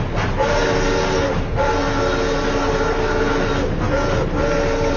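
Train whistle sounding a chord of several notes held together, in long blasts broken briefly about two seconds in and again about four seconds in, with a short blast between.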